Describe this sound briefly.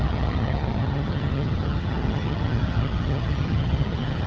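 Airbus A350-900's Rolls-Royce Trent XWB jet engines running as the airliner taxis: a steady jet rush with a faint whine over an uneven low rumble.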